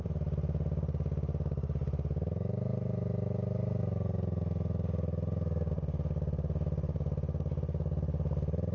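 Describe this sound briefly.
Kawasaki ER-6f's parallel-twin engine running at low road speed, its revs rising and falling several times as the bike rides off.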